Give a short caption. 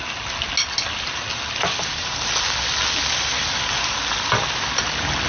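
Sliced marinated beef and chopped garlic sizzling in hot oil in a wok.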